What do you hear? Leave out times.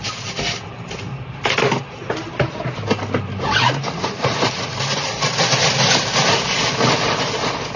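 Packing noises: a cardboard box and plastic wrapping rustling and being handled, with scattered sharp knocks and clatters as things are put into a suitcase.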